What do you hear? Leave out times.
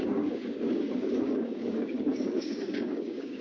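Wind buffeting the camera's unshielded built-in microphone: a dense, rumbling rush with scattered crackles and no windscreen to soften it.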